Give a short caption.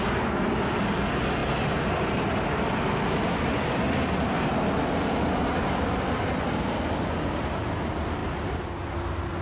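Jet aircraft on final approach.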